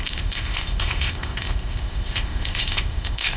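Small cardboard box and clear plastic blister tray being handled and opened by hand: irregular crinkling and clicking of paper and plastic, with two sharper clicks about two and a half seconds in and again half a second later.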